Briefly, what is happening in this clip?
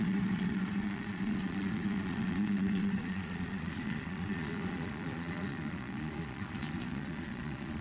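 John Deere compact utility tractor's diesel engine running steadily under load, pulling a 6-foot bush hog (rotary cutter) through tall grass.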